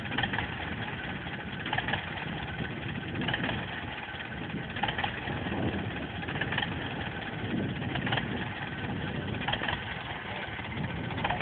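Tractor engine idling, with a sharp click recurring about every one and a half seconds.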